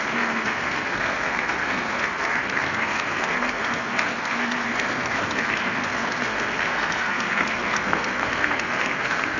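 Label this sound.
audience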